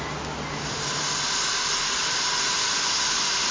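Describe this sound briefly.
Narrow-gauge steam locomotives standing under steam: a steady hiss of steam over a low, even hum.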